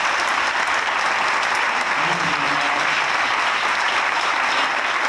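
Large audience applauding: dense, steady clapping from a standing crowd.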